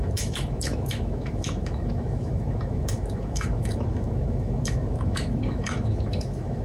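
A person chewing pretzel close to the microphone: quiet, scattered crunches and mouth clicks over a faint low hum.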